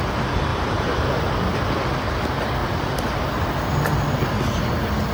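Steady low rumble and hiss of road traffic idling and running, with a faint click about three and a half seconds in.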